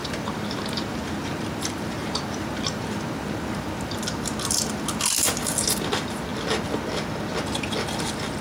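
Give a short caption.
Potato chips being bitten and chewed close to the microphone: scattered small crackles throughout.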